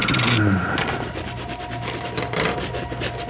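Paintbrush bristles scrubbing across a stretched canvas in short, quick strokes, with a fast run of scratchy strokes early on and a shorter one about two and a half seconds in.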